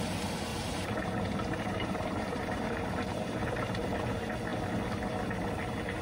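Pot of kimchi stew bubbling on the stove: a steady simmer with small scattered pops.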